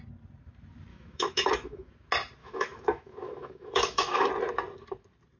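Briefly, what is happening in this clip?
Kitchen utensils knocking and scraping against a metal baking tin and slate board.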